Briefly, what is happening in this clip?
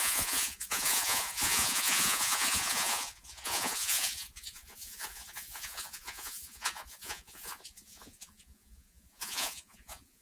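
Paper and plastic packaging crinkling and tearing as a mailer envelope is pulled open and tissue-paper wrapping is handled.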